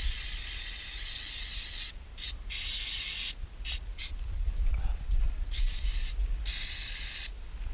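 Aerosol can spraying onto a motorcycle drive chain in a series of hissing bursts, a long one first and then several short ones, each stopping sharply.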